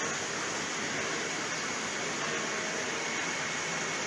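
Steady rushing and bubbling of aerated water in live-seafood holding tanks, even and unbroken, with a faint steady hum underneath.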